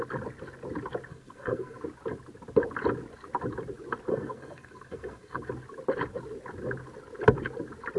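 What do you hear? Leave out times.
Water splashing and sloshing around a kayak as it is paddled, an irregular crackle of paddle strokes and water against the hull.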